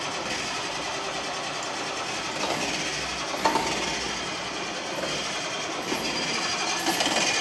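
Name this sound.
diesel engine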